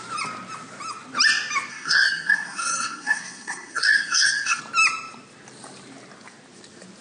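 Three-week-old Airedale terrier puppies crying, a rapid run of short, high-pitched squeaks and whimpers, some rising in pitch, that dies away about five seconds in.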